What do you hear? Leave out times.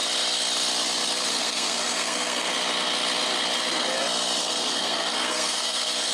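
Two-stroke chainsaw on a chainsaw mill running steadily at full throttle at a constant pitch, ripping a slab from a solid oak log.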